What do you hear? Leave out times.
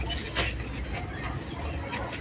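Steady high-pitched insect drone with scattered faint snaps and rustles of leafy branches being handled.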